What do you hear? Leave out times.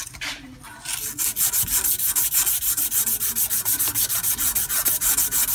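A strip of 240-grit sandpaper is worked back and forth around a Tecumseh Snow King crankshaft journal in quick, even strokes, a steady rhythmic rasp. This is hand-polishing out the grooves in the journal.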